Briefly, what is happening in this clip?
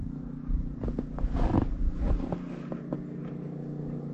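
Footsteps in deep snow.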